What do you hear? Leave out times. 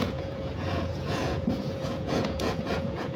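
Hand brushing and tapping on taped cardboard shipping boxes: faint rubbing with a few light knocks.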